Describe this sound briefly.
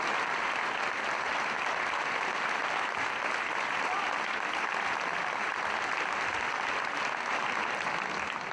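Large concert audience applauding steadily.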